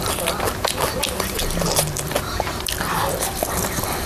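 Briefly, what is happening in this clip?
Close-up eating sounds: a person chewing and biting food, with irregular sharp wet clicks and an occasional crunch.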